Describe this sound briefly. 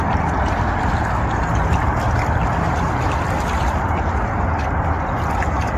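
Steady outdoor ambience at a river's edge: an even rush of wind and moving water over a low rumble, with no single sound standing out.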